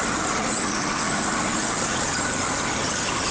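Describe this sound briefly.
Steady hiss of water spraying from a pressure-washer wand onto shrubs, heard from a distance.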